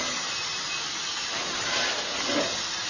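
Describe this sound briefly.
Electric hand drill boring vent holes one after another through a sheet-metal amplifier case. The motor runs steadily while the bit cuts the metal, with high squeals falling in pitch.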